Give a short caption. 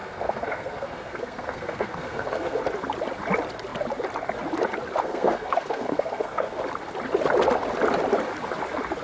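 Shallow river water churning and splashing as male sockeye salmon jostle one another on the spawning gravel, with irregular surges and gurgling.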